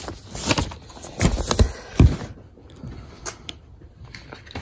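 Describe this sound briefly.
Handling noise from a vinyl LP and its cardboard album jacket being handled close to the microphone: scattered light taps, knocks and rustles.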